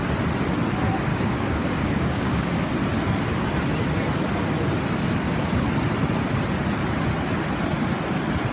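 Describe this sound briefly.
Waterfall cascades pouring over rock ledges.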